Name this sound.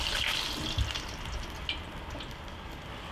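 frying food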